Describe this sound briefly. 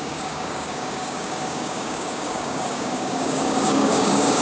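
Zürich tram running along its rails, heard from inside.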